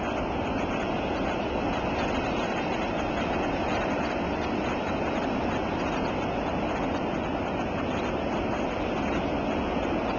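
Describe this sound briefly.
Steady roar of ocean surf breaking on the shore, even and unbroken.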